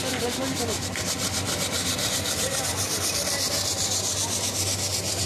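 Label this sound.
workshop noise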